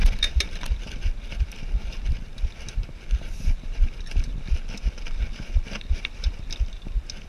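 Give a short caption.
Cannondale Trail 7 hardtail mountain bike ridden over a rough dirt and gravel trail: the bike rattles and knocks over the bumps, with tyre noise on the ground and wind buffeting the microphone throughout.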